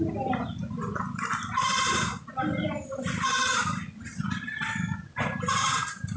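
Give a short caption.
Young nursing kittens mewing.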